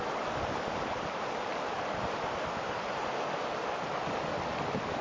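River rapids: whitewater rushing steadily over rock ledges. Near the end a person's voice breaks in with a falling cry.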